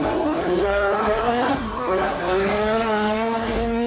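Small VolkiCar race car's engine revving hard while it is driven round a tight course. Its pitch climbs over the first two seconds, dips briefly as it lifts off, then picks up again and holds.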